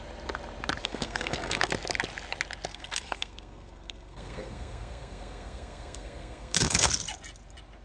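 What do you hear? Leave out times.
Car tyre rolling over and crushing brittle objects.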